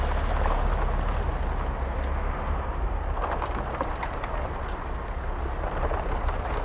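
Road traffic: vehicle engines running with a steady low rumble.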